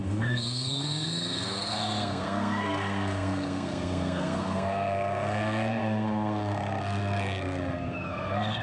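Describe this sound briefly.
Nissan Skyline's engine revving up and down repeatedly as the car is driven hard through a slalom, with tyres squealing through the turns.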